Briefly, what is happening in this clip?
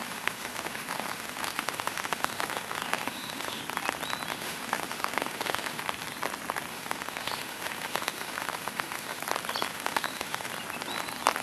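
Steady rain: a dense, even patter of countless drops.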